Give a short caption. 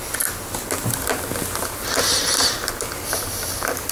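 Small clicks, ticks and scrapes of a precision screwdriver turning small screws into plastic model-kit parts, with an occasional sharp tap of a part or tool on the table.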